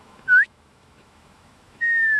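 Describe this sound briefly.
A person whistling in sliding pitches.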